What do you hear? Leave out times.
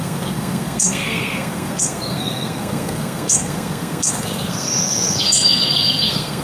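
Birds chirping.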